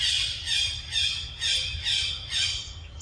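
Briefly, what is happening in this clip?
Birds chirping.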